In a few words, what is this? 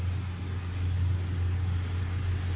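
rumble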